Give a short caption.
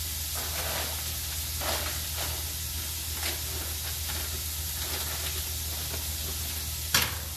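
Chopped bacon frying in a pot on a gas stove: a steady sizzle.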